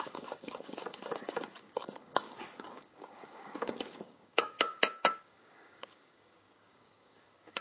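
Cabbage slaw being mixed in a stainless steel bowl, a dense wet rustling for about four seconds, then a quick run of sharp metal clinks with a short ring about four seconds in, and two more clinks near the end.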